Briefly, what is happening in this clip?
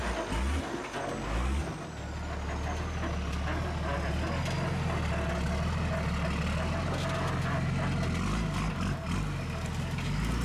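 Nissan Patrol 4x4's engine running steadily under load as it crawls up a rocky trail.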